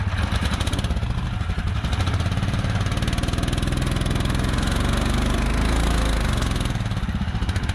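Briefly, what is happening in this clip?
Argo amphibious ATV engine running under way, loud and steady.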